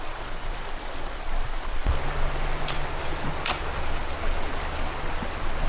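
Floodwater rushing through a washed-out road culvert as a steady, even rush. Before the middle a low steady hum joins it, and two sharp clicks follow.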